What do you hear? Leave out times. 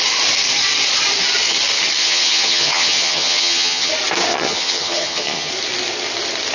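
Onion and whole spices sizzling in hot oil in a steel kadai as a tempering (chhunk) fries, stirred and scraped with a spatula.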